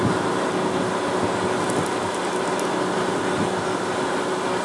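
Steady background noise with a constant low hum underneath; no distinct events.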